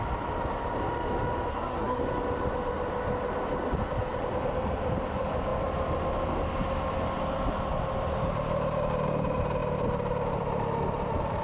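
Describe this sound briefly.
Electric motor of a Kawasaki KLX electric conversion whining steadily while riding at around 50 km/h, over wind and road rumble.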